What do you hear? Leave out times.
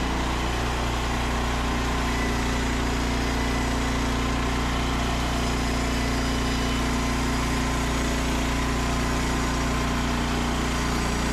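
Frontier OS27 portable sawmill's engine running steadily.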